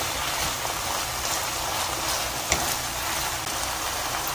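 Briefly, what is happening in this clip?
Pork, onion and green bell pepper strips sizzling as they are stir-fried in a nonstick wok, a steady frying hiss.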